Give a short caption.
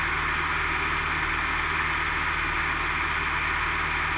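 Light single-engine propeller plane's piston engine and propeller droning steadily in flight, heard from inside the cockpit.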